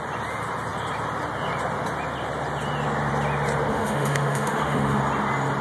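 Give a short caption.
Outdoor ambience.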